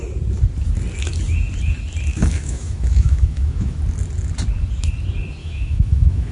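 Wind buffeting the microphone as a low uneven rumble, with a faint series of short bird chirps in two runs.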